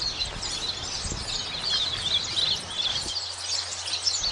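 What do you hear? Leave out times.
Birds chirping continuously.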